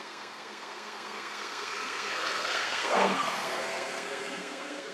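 A motor vehicle passing by: its sound swells, peaks a little past halfway, and fades, with its pitch dropping as it goes past.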